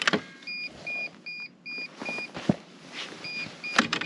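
Greenworks 80V battery snowblower's warning beeper giving short high beeps, about two and a half a second: a run of five, then another run starting about three and a half seconds in, as the machine will not start. The beeping is the sign of a battery too cold to run. A few clicks and knocks sound among the beeps, the loudest about four seconds in.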